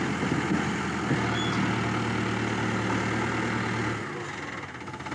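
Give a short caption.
Mahindra Arjun tractor's diesel engine working hard under a heavy load, pulling two loaded sugarcane trailers hard enough to lift its front wheels.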